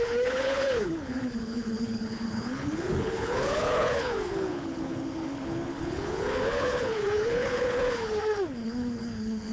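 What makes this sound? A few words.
quadcopter motors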